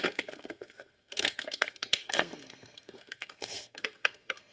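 Clear plastic toy packaging crinkling and crackling as it is handled, in short irregular clusters of crackles.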